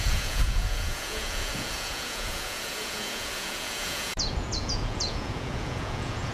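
Steam hissing loudly from around the cylinders of an LMS Stanier Black Five steam locomotive. About four and a half seconds in it gives way abruptly to wind rumbling on the microphone, with a few high chirps.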